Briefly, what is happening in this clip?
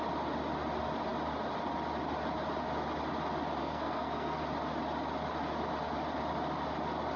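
Lovol 1006TANG six-cylinder natural gas engine running a generator set at a steady speed, with an even, unchanging hum.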